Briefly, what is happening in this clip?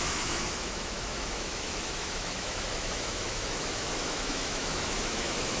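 Steady rushing roar of the Düden River's upper waterfall.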